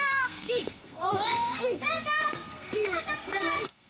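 Young children chattering and calling out over one another in high voices, with a few sharp clicks among them; the sound cuts off suddenly just before the end.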